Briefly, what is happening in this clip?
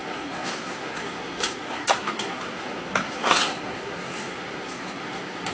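A screwdriver turning out the small screws of a telephone's main circuit board inside its plastic housing: scattered light clicks and scrapes.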